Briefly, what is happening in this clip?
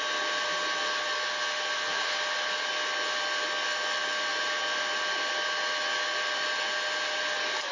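Electric heat gun blowing steadily, its fan whining over the rush of air, as it shrinks red heat-shrink tubing onto a crimped cable lug.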